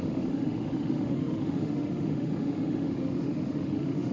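Steady cabin noise inside an Airbus A320 airliner on its descent: the jet engines and rushing air make an even, unbroken low drone.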